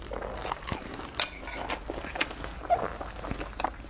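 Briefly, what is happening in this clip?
Close-miked eating.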